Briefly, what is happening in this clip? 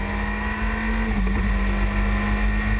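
Sylva Phoenix sports racing car's engine heard onboard at speed, its pitch climbing under acceleration and dropping sharply at gear changes.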